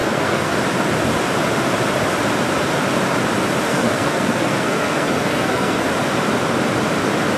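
Water pouring out of an open dam gate into the river below, a steady rushing noise with no change in level.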